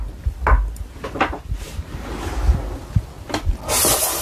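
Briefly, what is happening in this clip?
Metal chopsticks lifting sticky japchae glass noodles.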